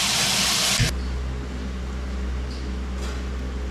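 Tap water running in a steady hiss that cuts off abruptly about a second in with a short knock. After that, a steady low machine hum, like a fan.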